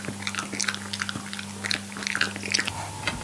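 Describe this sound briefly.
A dog gnawing on a chew stick: faint, irregular crunching clicks.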